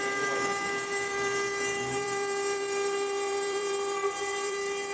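High-speed spindle of a CNC-1218 stone-engraving router running steadily with a high-pitched whine over a hiss, its bit cutting a water-cooled stone slab.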